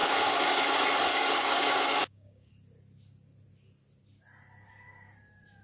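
Handheld hair dryer blowing loudly and steadily, cutting off abruptly a little over one and a half seconds in. A rooster crows faintly about four and a half seconds in.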